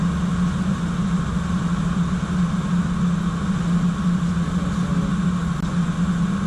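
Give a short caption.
Steady noise inside an airliner's flight deck in flight.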